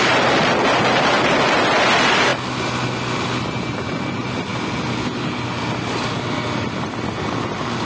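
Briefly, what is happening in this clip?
Wind rushing over the microphone on a moving scooter, with the steady hum of its small engine at cruising speed underneath.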